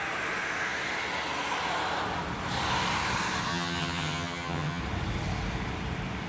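A vehicle passing on the street, its noise swelling and falling away about two and a half seconds in, over a steady low traffic rumble.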